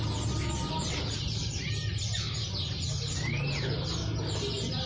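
Many caged small songbirds chirping together in a fast, continuous chatter. A clearer whistled call rises and falls three times over it, above a steady low hum.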